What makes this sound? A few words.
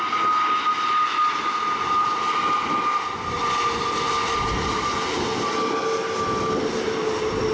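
jet airliner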